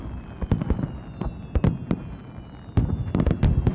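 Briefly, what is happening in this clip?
Japanese aerial fireworks in a dense rapid barrage: shells bursting with sharp bangs and deep booms, over which many short whistles fall in pitch one after another.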